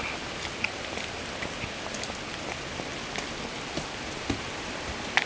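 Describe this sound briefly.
Steady rain falling, with scattered sharper taps of drops striking nearby surfaces.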